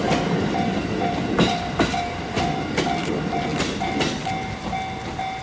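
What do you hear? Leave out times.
A Japanese level-crossing bell rings in a quick, steady rhythm while the towed 205-series electric train cars roll past, their wheels clicking over rail joints. The rumble and clicks fade as the last car clears the crossing.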